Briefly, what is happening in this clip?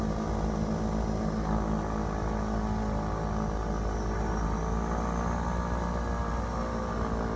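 Engines and propellers of a small propeller airliner heard from inside the cabin: a loud, steady drone with propeller tones that waver a little in pitch now and then.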